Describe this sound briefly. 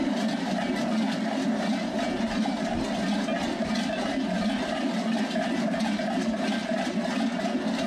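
Many large goat bells of Skyros Geroi costumes clanging together in a dense, unbroken din, kept going by the wearers' movements.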